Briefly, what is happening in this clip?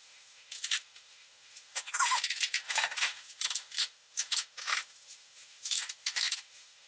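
Metal hand tools clinking and clattering as they are picked up, moved and set down on a steel tool chest top while it is wiped clean: irregular clinks in short runs with pauses between.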